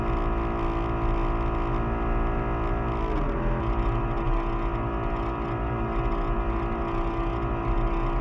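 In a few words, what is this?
boat engine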